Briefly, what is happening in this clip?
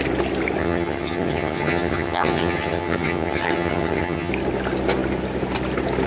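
Water lapping gently around moored boats, with scattered small clicks and knocks over a steady low hum.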